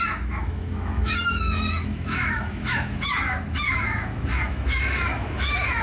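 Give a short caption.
Three-week-old Labrador puppies whining and squealing.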